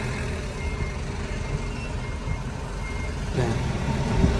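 Low rumble of a Hyundai car's engine and cabin as it creeps slowly forward. A faint high beep repeats several times, about a second apart.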